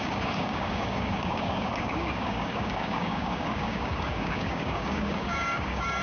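Miniature ride-on train and its open carriages running along the track: a steady rumble and rattle. Near the end, two short high beeps sound one after the other.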